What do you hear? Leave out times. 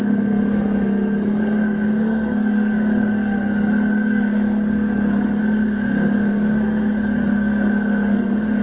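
Can-Am Outlander ATV engine running steadily at a constant pitch, with no rise or fall in speed.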